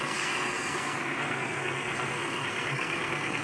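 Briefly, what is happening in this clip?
Belarus 510 tractor's diesel engine running steadily, heard close to the engine bay.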